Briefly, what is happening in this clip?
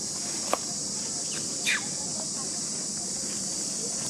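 Steady high-pitched chorus of insects buzzing.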